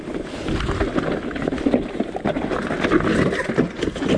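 Mountain bike clattering down a rocky trail, tyres and frame rattling over loose stone with many sharp knocks, as the rider loses control and goes down near the end.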